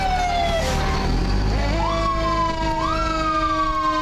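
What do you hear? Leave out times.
Fire engine siren sounding as the truck passes.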